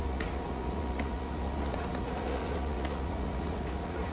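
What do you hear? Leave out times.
A handful of separate key taps on a computer keyboard, spaced irregularly, over a steady low hum.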